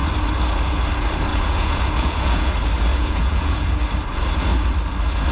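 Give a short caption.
Motorcycle on the move: a steady engine and road noise with a heavy low rumble.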